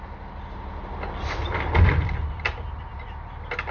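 Box truck's engine idling in a steady low hum, with one heavy thud about two seconds in as the worker at the back of the truck handles its rear door and liftgate.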